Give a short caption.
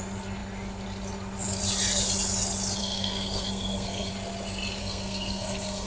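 Kitchen tap running into a stainless steel sink in on-and-off spurts, with splashing and a few light knocks as things are rinsed, over a steady low hum.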